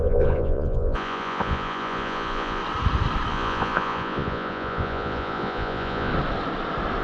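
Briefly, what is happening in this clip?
A fast-flowing creek heard underwater through a camera's waterproof housing: a muffled, low rush with gurgles and many small crackling ticks.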